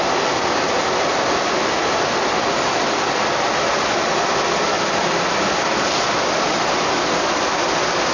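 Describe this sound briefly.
Steady rushing noise of a running shrink-wrap packaging machine with its heat shrink tunnel, level and unbroken throughout.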